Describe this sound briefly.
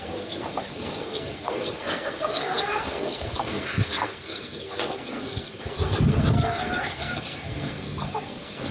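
Chickens clucking among many small birds chirping quickly and high.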